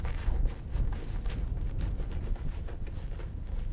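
Shaving brush swirling lather over the face, a rhythmic wet swishing of bristles in quick irregular strokes: re-lathering for the second pass of a wet shave.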